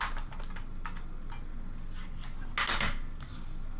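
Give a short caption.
Trading cards and plastic card holders being handled: scattered light clicks and taps.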